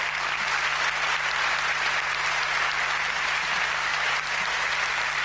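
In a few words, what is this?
applause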